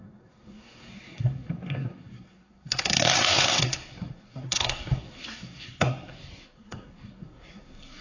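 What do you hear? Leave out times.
Ratchet wrench and socket clicking as a bolt is turned down through a homemade dimple die to press a dimple into a steel plate.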